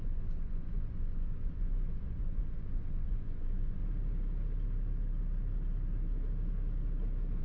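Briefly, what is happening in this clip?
A tri-axle dump truck's diesel engine idling steadily.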